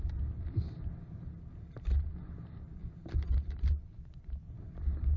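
Wind buffeting the microphone during a scooter ride over rough sandy ground: a gusty low rumble, broken by a few sharp knocks and rattles about halfway through.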